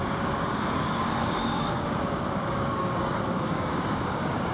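KTM 790 Adventure R's parallel-twin engine running at a steady cruise, its note holding level under a constant rush of riding noise.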